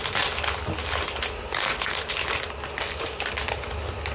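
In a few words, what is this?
plastic wrapper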